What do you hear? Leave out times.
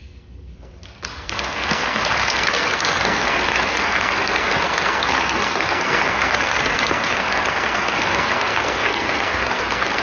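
Audience applauding after a concert band's piece ends: a brief hush.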